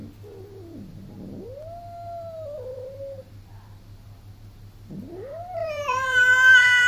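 Domestic cat meowing twice: first a faint, drawn-out meow that dips in pitch and then rises, then, about five seconds in, a much louder, long meow that swoops up and holds on one pitch to the end.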